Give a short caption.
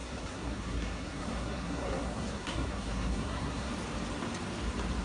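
Steady low hum and noise of a shop's fish-tank room, with aquarium air pumps and filters running and air stones bubbling in the tanks.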